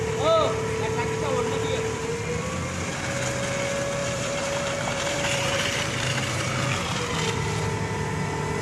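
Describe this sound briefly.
A fire engine's engine running steadily while it drives the pump feeding the hose jet.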